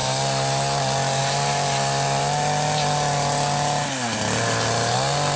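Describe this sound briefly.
Ogawa 16-inch two-stroke chainsaw running at full throttle while ripping along the length of a log, a steady high engine note.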